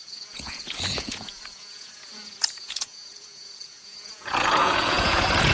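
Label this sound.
leopard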